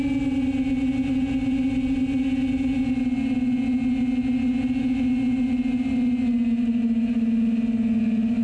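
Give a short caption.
An FPV quadcopter's electric motors and propellers buzz steadily, heard from on board. The pitch dips slightly and rises again with the throttle, over a low rumble.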